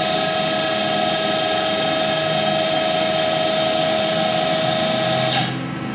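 Stepper motors of a 6090 CNC router driving the spindle carriage along its X axis at a steady speed: a steady whine of several tones that cuts off suddenly about five and a half seconds in, as the carriage stops at its newly set home position on the machine's first automated move.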